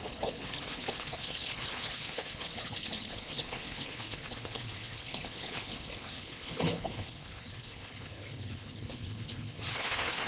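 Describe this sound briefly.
Sliced shallots and garlic sizzling in hot oil in a metal wok, with a metal slotted spatula scraping and clicking against the pan as they are stirred.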